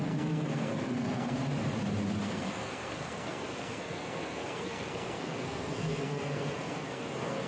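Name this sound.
chanting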